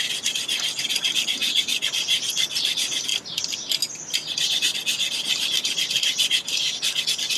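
Vegetable peeler scraping strips of skin off a raw sweet potato in quick repeated strokes, with a short pause about three and a half seconds in. The sound cuts off suddenly near the end.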